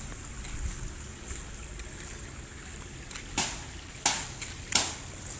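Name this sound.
footsteps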